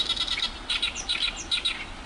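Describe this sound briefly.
Small birds chirping in quick bursts of rapid, high notes, over a faint background hiss.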